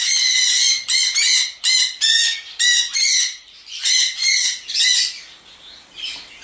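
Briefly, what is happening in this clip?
Sun conures screeching.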